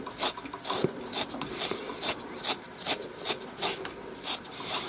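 Metal stripping knife raking through a miniature schnauzer's wiry coat on top of the skull, each stroke a short dry scratch of hair being pulled out, about two to three strokes a second: hand-stripping the dead coat.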